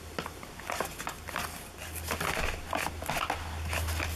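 Firework tubes and a plastic-wrapped firework cake being handled: crinkling wrapping and a string of irregular sharp clicks and knocks, busier in the second half.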